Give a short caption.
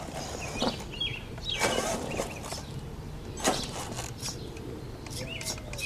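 Small birds chirping off and on, with scattered sharp knocks and scuffs.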